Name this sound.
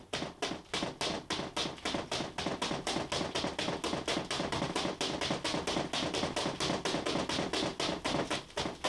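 flogger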